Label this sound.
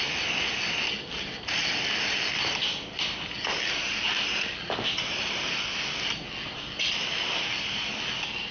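spray can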